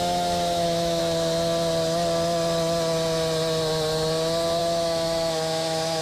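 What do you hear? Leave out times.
Gas two-stroke Stihl chainsaw running at full throttle, bucking an oak log.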